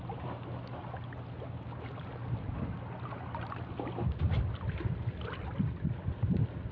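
Wind buffeting the microphone over choppy seawater, with water lapping and a steady low hum underneath.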